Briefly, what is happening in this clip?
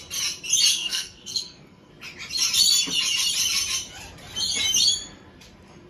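Aviary birds chirping and squawking in busy bursts.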